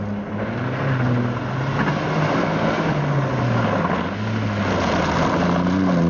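Ford Fiesta rally car driven hard on gravel, the engine note falling and rising through gear changes, with gravel rushing under the tyres in the middle. The revs climb steadily near the end as it accelerates.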